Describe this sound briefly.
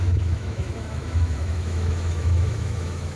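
Toyota Corolla 'big body' sedan idling: a low engine rumble that swells and dips unevenly.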